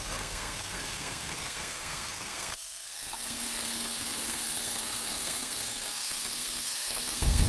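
Makita angle grinder with a thin cut-off disc cutting through steel plate: a steady hiss of disc on metal. About three seconds in, after a cut, an angle grinder with a grinding disc works the steel guard held in a vise: steady hiss over a faint, even motor whine.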